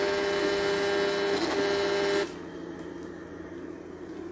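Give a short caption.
Built-in thermal printer of a Philips SureSigns VS3 vital signs monitor printing a paper strip.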